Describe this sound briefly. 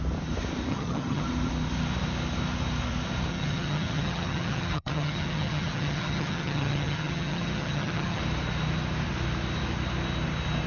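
Mastercraft wakesurf boat's inboard engine running steadily under way.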